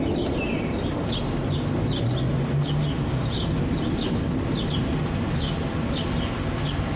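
A bird chirping over and over in short, high notes, often in quick pairs, over the steady low rumble of a thunderstorm.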